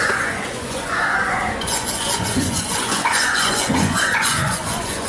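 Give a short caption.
Crows cawing repeatedly.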